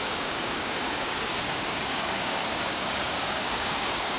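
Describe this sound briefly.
Waterfall and the mountain torrent below it rushing over boulders: a steady, loud rush of white water.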